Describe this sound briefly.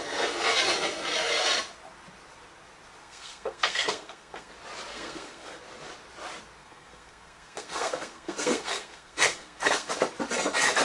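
Hand plane shaving the edge of a pine board, trimming a bandsawn edge back to the pencil line.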